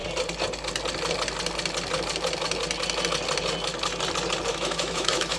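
Domestic sewing machine stitching at a steady pace, a rapid even ticking of the needle mechanism that stops near the end.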